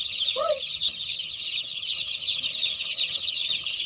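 A crowd of newly hatched chicks peeping together in a packed cage: a dense, unbroken chorus of high, short cheeps.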